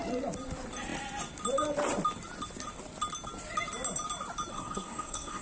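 A herd of goats bleating, several short separate calls, over a steady high-pitched whine and scattered light ticks.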